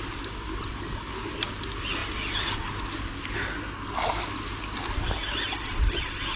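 A hooked pike thrashes and splashes at the surface of the river while it is played on a light spinning rod. There are scattered sharp clicks, and a quick run of clicks about five and a half seconds in.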